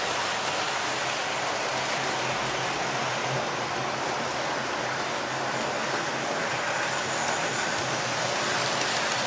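Several model trains running on the layout's track: a steady, even whirr of small wheels on metal rails and electric motors, with a faint low hum underneath.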